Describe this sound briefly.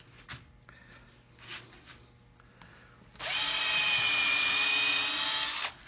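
Makita drill boring pilot holes for nails into a glued-up block of basswood and mahogany.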